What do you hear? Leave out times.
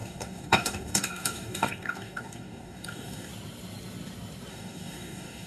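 Wet soaked poha (flattened rice) being tipped from a glass bowl into a metal mesh strainer.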